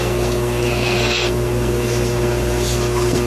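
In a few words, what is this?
water pouring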